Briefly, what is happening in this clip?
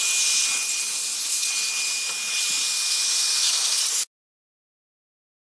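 Handheld electric air duster blowing out the inside of a desktop PC case.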